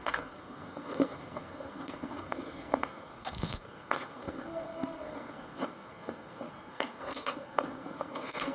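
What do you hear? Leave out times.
Handling noise from a braided magnetic USB charging cable and its small metal tips on a wooden table: irregular light clicks and taps.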